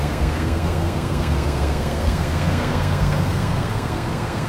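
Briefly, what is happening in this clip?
Cars idling and creeping along in a slow queue, a steady low engine rumble with traffic noise.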